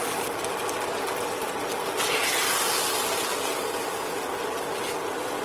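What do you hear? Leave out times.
Egg frying in oil in a non-stick frying pan: a steady crackling sizzle over a steady hum, with a nylon spatula scraping and pressing the egg now and then.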